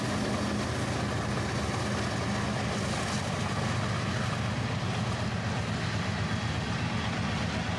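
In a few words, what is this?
freight train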